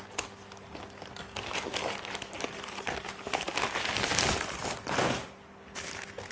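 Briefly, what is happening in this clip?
Newspaper packing crumpling and crinkling in irregular bursts as it is unwrapped by hand.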